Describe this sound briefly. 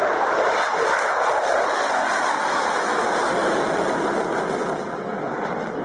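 An F-16 fighter's single afterburning jet engine at full power on the takeoff run and climb-out.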